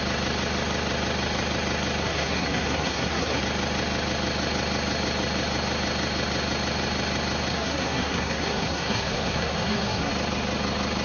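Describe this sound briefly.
Vehicle engine idling steadily, with a thin steady high whine above it.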